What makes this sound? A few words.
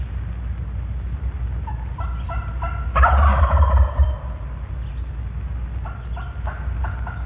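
wild turkey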